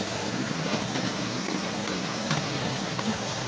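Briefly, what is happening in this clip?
Steady hiss of background noise, with a few faint, irregular clicks of computer keyboard keys as text is typed.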